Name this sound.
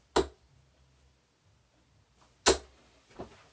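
darts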